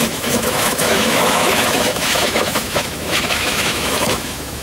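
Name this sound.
tissue paper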